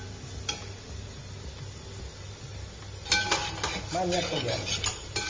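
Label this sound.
frying pot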